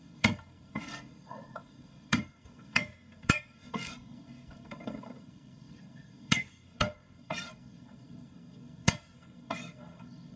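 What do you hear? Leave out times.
Kitchen utensils and containers being handled.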